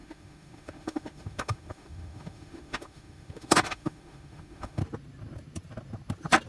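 Small precision screwdriver tip scratching and picking at a speedometer circuit board: light, irregular clicks and scrapes, with two sharper clicks, one a little before the middle and one near the end.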